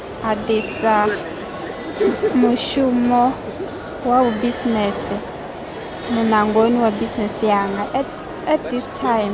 Park Station, Johannesburg, South Africa - The struggle is my life...
For these recordings, I asked people in the inner city of Johannesburg, Park Station and Alexandra Township to read sentences from Nelson Mandela’s biography ‘Long Walk to Freedom’ (the abridged edition!) but translated on the spot into their own mother-tongues...
These are just a few clippings from the original recordings for what became the radio piece LONG WALK abridged.
and these clippings of previously unreleased footage from the original recordings made on a borrowed mini-disc-recorder in Park Station Johannesburg…
LONG WALK abridged first broadcast across the Radia-Network of independent stations in January and February 2007.